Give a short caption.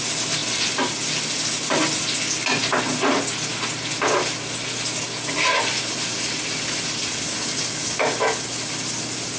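Chicken breasts and bacon sizzling steadily in a hot frying pan with their juices, with scattered sharp clicks of metal tongs against the pan as the pieces are moved.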